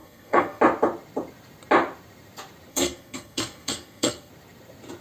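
A dozen or so light clicks and taps at uneven intervals, with short gaps of quiet between them.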